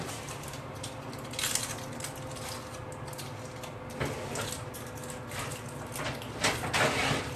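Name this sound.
handling noise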